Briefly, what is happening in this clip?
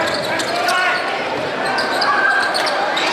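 Basketball dribbled on a hardwood gym floor during live play, under a steady din of crowd voices and shouts echoing in the gym.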